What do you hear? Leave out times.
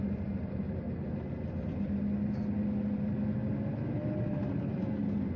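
Mercedes-Benz Citaro city bus's rear-mounted engine idling while the bus stands still, its note shifting slightly a few times.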